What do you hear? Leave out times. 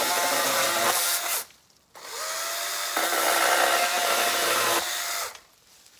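Battery-powered electric chainsaw with a dull chain, cutting into a dry dead limb.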